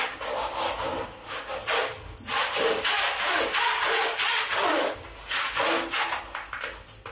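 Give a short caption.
Scrub brush scrubbing the metal mesh filter of a kitchen range hood in quick back-and-forth strokes, bristles rasping on the wire mesh through the cleaning foam. The scrubbing comes in bouts with short pauses.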